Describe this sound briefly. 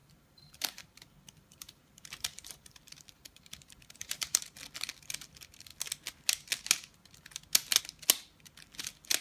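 Plastic mirror cube (3x3 mirror blocks puzzle) being turned by hand: rapid clicking and clacking as its layers snap round. The clicks come in irregular flurries with short pauses in between.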